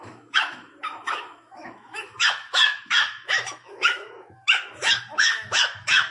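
Miniature pinscher puppies barking in quick, high-pitched yaps, about three a second with a short lull about one and a half seconds in, as they squabble and guard a bone.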